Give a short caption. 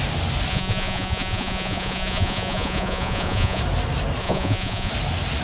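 Fried rice being stir-fried in a steel wok over a high gas flame: a steady low rumble from the wok burner under the sizzle of the rice.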